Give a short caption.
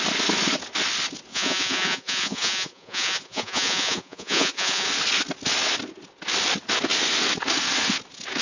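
Scattered knocks and clicks of handling.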